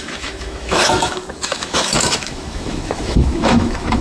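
A few short rustling and clicking handling noises, with a dull thump about three and a half seconds in.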